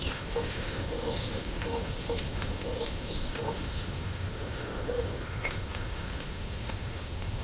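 Diced onion and garlic sizzling in hot olive oil in a cast iron pan, a steady sizzle dotted with small crackles and pops. Near the end a wooden spatula stirs them through the oil.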